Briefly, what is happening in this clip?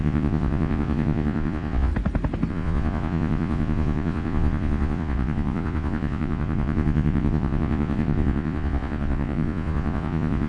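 Helicopter main rotor chopping with its turbine running, a fast, even beat that holds steady.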